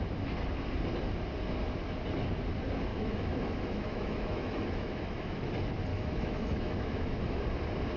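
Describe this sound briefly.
Nose Electric Railway 1700 series electric train running along the line, a steady rumble of wheels on rail and running gear heard from inside the front car.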